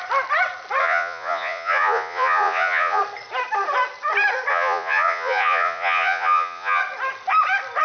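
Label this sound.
dog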